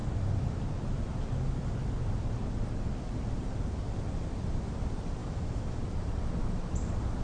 Atl peace park, Collier Rd NW, Atlanta, GA, USA - Footbridge Over Tanyard Creek
Captured from a narrow footbridge over the Tanyard Creek which connects the Northside Beltline trail to the Atlanta Peace Park. Some people pass by, and you can hear the urban creek slowly trickling. Noise from Collier Road spills into the adjacent greenspace. The mics were taped to the metal railing on the left side. A low cut was administered in post.
[Tascam Dr-100mkiii & Primo Clippy EM-272]